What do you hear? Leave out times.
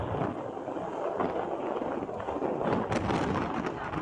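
Wind buffeting the microphone of a camera on a moving vehicle: a loud, continuous rumbling roar with irregular gusty surges.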